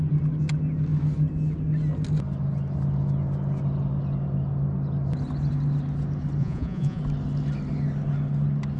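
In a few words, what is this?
boat motor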